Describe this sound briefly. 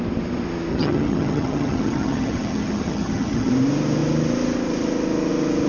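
Outboard motor on an aluminum bass boat pulling away.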